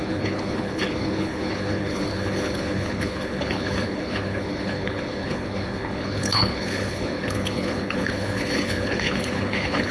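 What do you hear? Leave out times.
Close-up chewing of noodles, with a few sharp clinks of a metal fork against a ceramic plate.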